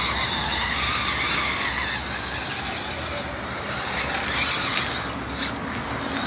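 Electric RC rock crawler with two small 380-size 40-turn brushed motors, one on each axle, whining as it climbs over dirt and rocks. The pitch rises and falls with the throttle.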